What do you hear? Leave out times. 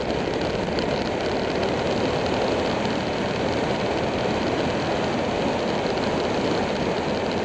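Buell 1125R's liquid-cooled V-twin engine running steadily at road speed, mixed with heavy wind rush over the bike-mounted camera's microphone.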